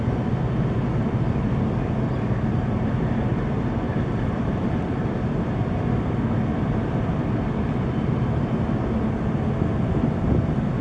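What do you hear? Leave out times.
Steady low drone of a ship's engine, with a constant rush of wind and water.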